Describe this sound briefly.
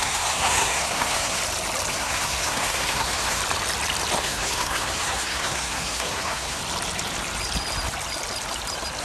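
Water trickling and splashing steadily down a small tiered garden cascade fountain.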